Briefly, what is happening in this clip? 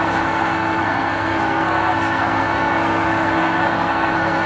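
Engine of a WWII landing craft running steadily under way, a hum with several held tones.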